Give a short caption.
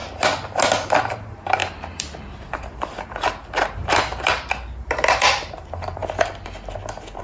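A hand screwdriver's bit working screws out of a plastic air-compressor housing: irregular small clicks and scrapes of the tip in the screw heads and against the plastic.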